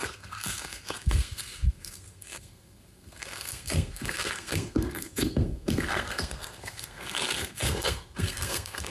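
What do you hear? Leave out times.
Glossy slime layered with soft clay being peeled, squeezed and folded by hand, giving irregular crackles, pops and clicks.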